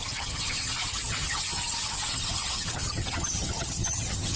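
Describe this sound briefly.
Water trickling and dripping off a square lift net as it is raised out of a pond, with many small irregular splashes.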